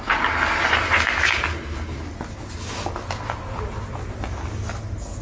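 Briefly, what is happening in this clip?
Paper rustling and crackling as loose sheets are handled.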